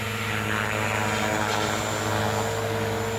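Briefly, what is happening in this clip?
JR Forza 450 electric RC helicopter hovering: a steady whine from the motor and main rotor.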